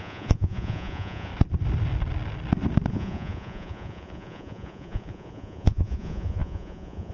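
Aerial fireworks shells bursting: about six sharp bangs at uneven gaps, each followed by a low rolling rumble.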